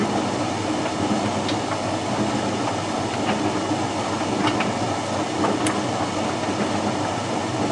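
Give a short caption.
Hoover VisionHD condenser tumble dryer running on its bone dry cycle: the drum turns with a steady hum and rumble, and faint scattered clicks sound as the load tumbles.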